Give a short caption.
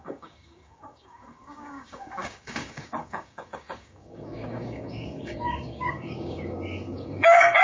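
Chickens clucking softly.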